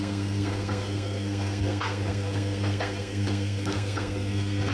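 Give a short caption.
Hoover Dynamic front-loading washing machine tumbling a load on a 30 °C fast-tumble main wash: a steady motor hum with irregular clicks and sloshes from the turning drum.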